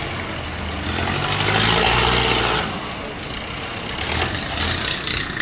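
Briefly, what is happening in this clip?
Long-tail boat engines on wooden cargo boats running.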